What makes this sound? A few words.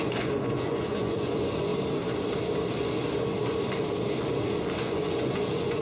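whiteboard eraser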